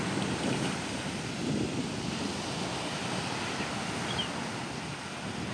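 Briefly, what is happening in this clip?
Sea waves breaking and washing up the shore, with wind buffeting the microphone.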